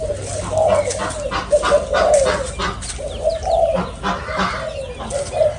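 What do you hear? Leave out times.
Birds calling.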